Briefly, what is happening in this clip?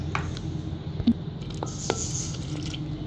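Metal spoon scraping and clicking against a ceramic plate as soaked mash (urad) lentils are pushed off it and slide wetly into a glass blender jar; irregular clicks over a steady low hum.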